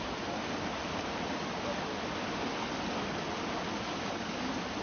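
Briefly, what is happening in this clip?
Rushing water of a rocky stream running over boulders and small cascades, a steady, loud noise.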